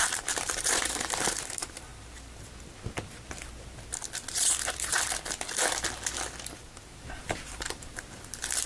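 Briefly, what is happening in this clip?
Foil wrappers of Topps baseball card packs crinkling and tearing as the packs are ripped open and the cards handled.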